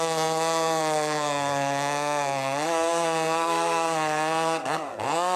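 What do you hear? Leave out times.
Two-stroke gas chainsaw at full throttle cutting into a dead, bone-dry stump, testing a freshly sharpened chain.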